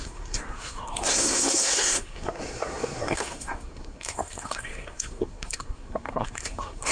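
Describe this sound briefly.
Close-miked eating sounds: wet chewing and lip-smacking with many small clicks, broken by a few long slurps of noodles.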